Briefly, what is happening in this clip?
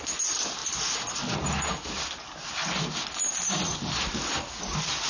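Calves nuzzling and licking at a man's trouser legs: an irregular run of short snuffling breaths, wet licks and rubbing on cloth, with straw rustling underfoot.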